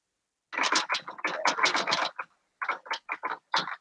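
Typing on a computer keyboard: a fast run of keystrokes about a second in, then separate keystrokes at a steadier pace near the end, as a search term is erased and a new one typed.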